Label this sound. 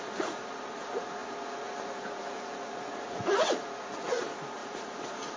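backpack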